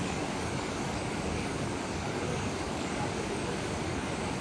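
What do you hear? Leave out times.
Fast white-water river rushing over boulders: a steady, even rush of water.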